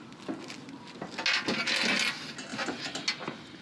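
A short burst of light clinking and rattling about one and a half seconds in, followed by a few softer clicks: small objects being handled.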